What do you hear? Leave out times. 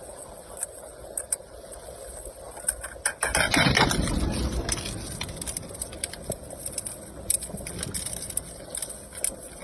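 Hard-boiled eggshells crackling and clicking as they are cracked and peeled by hand, in scattered small clicks.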